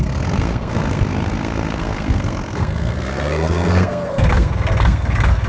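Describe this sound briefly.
An engine running, with its revs rising and falling a few times.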